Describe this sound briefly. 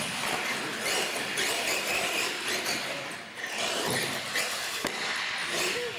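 Radio-controlled monster truck driving and jumping ramps on a concrete floor, with repeated sharp knocks from landings and wheel impacts. Indistinct voices of onlookers run underneath.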